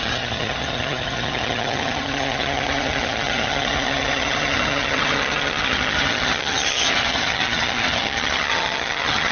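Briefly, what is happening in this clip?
A John Deere 2038R compact tractor's three-cylinder diesel idling while steel parts clank and knock sharply, the backhoe ripper tooth being handled.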